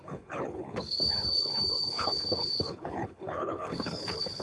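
A crate of young pigs being stirred up, squealing and grunting. A high, steady whistling tone holds for about two seconds at a time, twice.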